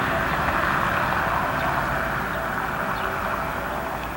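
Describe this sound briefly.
Tobu 350 series electric train approaching along the track.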